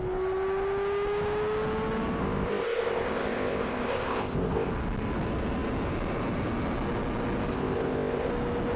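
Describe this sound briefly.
Sport motorcycle engine running at a steady pitch at highway speed.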